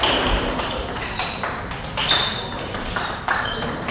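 Table tennis balls clicking sharply and irregularly off bats and tables as rallies are played on several tables at once. The clicks come every fraction of a second, some with a short high ping, echoing in a large sports hall.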